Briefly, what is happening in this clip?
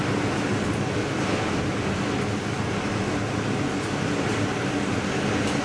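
A 1985 KONE inclined elevator car, upgraded, travelling along its sloping shaft: a steady running noise with a low hum that holds unchanged throughout.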